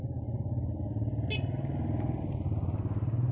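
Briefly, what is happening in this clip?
A motor engine running steadily, a loud low hum.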